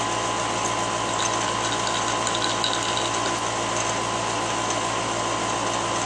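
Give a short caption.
Steady hum and hiss of a running machine in a small room, with a constant high whine; nothing starts or stops.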